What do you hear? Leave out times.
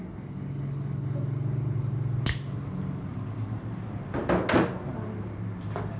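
Hand tools being handled.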